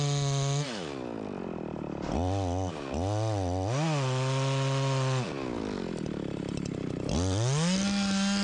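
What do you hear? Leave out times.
Chainsaw cutting pine wood.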